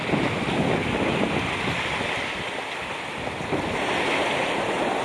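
Steady wind buffeting the microphone, with the wash of surf along the shoreline beneath it.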